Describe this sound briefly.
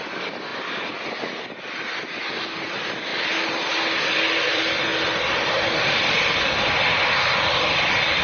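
Boeing 787-8 Dreamliner's Rolls-Royce Trent 1000 turbofans running at taxi power as the airliner rolls close past: a steady jet rush with a constant hum.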